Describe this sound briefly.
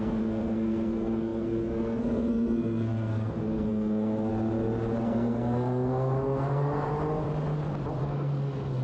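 Yamaha XSR900's inline three-cylinder engine running at cruise through a road tunnel.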